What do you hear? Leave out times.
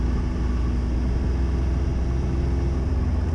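Snowmobile engine running under way, heard from the rider's seat, its pitch shifting with the throttle.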